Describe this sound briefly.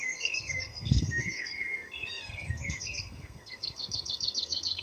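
Songbirds singing, one phrase after another, many of them fast trills of repeated high notes mixed with warbling.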